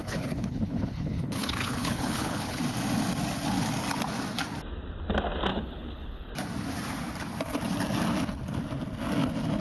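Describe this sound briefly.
Skateboard wheels rolling on concrete, with knocks of the board being popped and landed.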